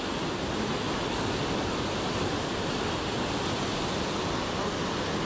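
Steady rush of a river running high, an even roar of water with no break.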